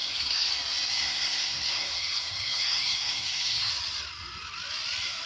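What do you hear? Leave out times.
Scale RC Jeep crawler's motor and gear drivetrain whining as it crawls over wet rocks, the pitch wavering up and down with the throttle.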